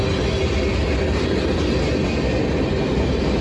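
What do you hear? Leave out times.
Freight cars of a CSX manifest train rolling past at close range: a steady rumble of steel wheels on the rails, with clatter over the rail joints.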